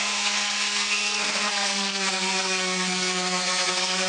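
DeWalt random orbital sander running steadily on a bare hardwood tabletop with 120-grit paper. It makes a constant whine whose pitch sags slightly about one and a half seconds in.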